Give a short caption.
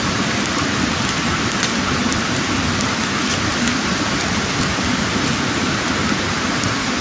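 A steady rushing hiss with scattered sharp crackles and pops from a wood campfire burning under fish skewers.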